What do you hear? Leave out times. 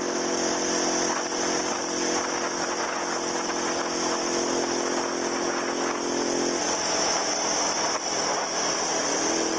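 Small motor scooter engine running steadily at road speed, its note stepping slightly in pitch a few times, with a rush of wind and road noise.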